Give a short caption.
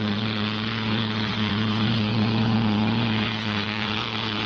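Ultralight aircraft engine and propeller running steadily.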